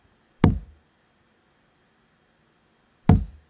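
Two steel-tip darts thudding into a Winmau bristle dartboard, one about 0.5 s in and the next about 2.6 s later, each a single sharp knock.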